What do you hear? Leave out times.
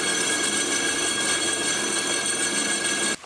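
Drill press running, its bit cutting into a seized steel bolt in an alternator bracket: a steady grinding whine with a low hum.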